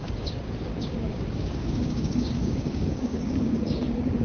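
Small birds chirping now and then over a low, uneven outdoor rumble, with a steady low hum joining about halfway through.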